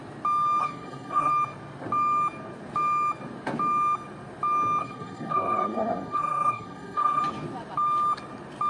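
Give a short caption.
Shantui SD22E crawler bulldozer backing down steel trailer ramps.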